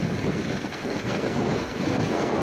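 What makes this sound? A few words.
wind noise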